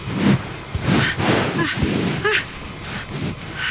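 Velociraptor sniffing from the film's soundtrack: a run of short, breathy sniffs about every half second as the animal smells the people in front of it.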